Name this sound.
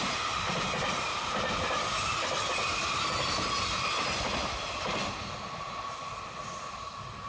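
freight train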